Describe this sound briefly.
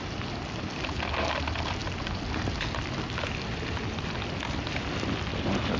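Meat and vegetables sizzling in a pan over an open wood fire: a steady hiss with scattered crackles and pops.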